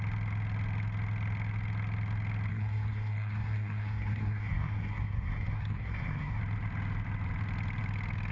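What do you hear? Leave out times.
Cruiser motorcycle engine running steadily while riding along a road, with wind noise over the microphone.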